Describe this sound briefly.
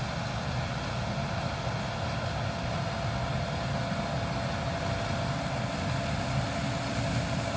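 Heavy diesel harvest machinery running steadily.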